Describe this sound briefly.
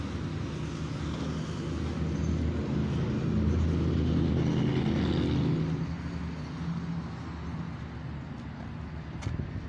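Road traffic.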